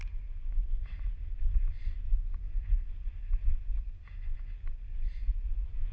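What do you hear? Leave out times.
Wind buffeting the helmet camera's microphone at speed on a downhill mountain bike run, a heavy rumble throughout, with the rattle and clatter of the bike over rough dirt and rocks.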